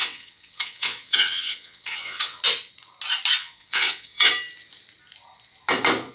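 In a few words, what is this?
stirring spoon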